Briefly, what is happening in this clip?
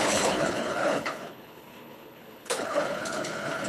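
Clausing 6930 metal lathe, driven through a VFD, starting with a sharp clunk as the spindle lever is engaged.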